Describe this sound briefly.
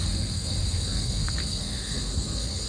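Steady shrill drone of an insect chorus over a low thunder rumble that slowly fades away.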